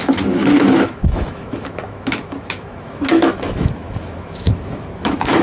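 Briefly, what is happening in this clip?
Plastic toys clattering and knocking as they are rummaged out of a plastic basket and handled.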